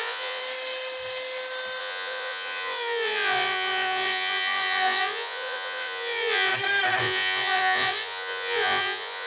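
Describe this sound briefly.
High-speed rotary carving tool cutting grooves in wood. Its motor whine repeatedly drops in pitch as the bit bites into the wood and rises back when it eases off, with a rough rasp of wood being cut during the loaded stretches.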